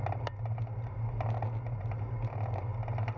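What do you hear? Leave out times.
Bicycle rolling over wet brick pavers and asphalt, heard from a handlebar-mounted camera: a steady low rumble with frequent knocks and rattles from bumps in the road.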